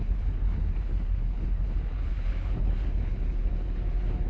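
Wind buffeting the microphone as a heavy, steady low rumble, with sea water washing and splashing around the concrete tetrapods of a breakwater. A faint steady hum comes in near the end.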